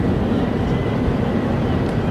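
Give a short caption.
Steady low rumble of a large cruise ship's engines and machinery as she sails past, level throughout with no horn.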